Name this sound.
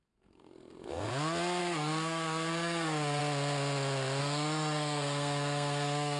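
chainsaw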